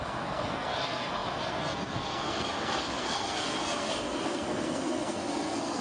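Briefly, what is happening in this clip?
Jet airliners passing low overhead on final approach to land, including a KLM Fokker twin-jet with tail-mounted engines: a loud steady rush of jet noise with a thin whine that slowly falls in pitch as each aircraft goes by.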